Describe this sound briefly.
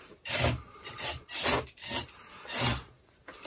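Antweight four-wheel-drive robot driving in several short bursts on a wooden desktop, its small drive motors whirring and rubber wheels scrubbing on the wood as it turns and shoves a plastic box.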